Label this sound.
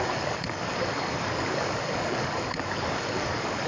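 computer mouse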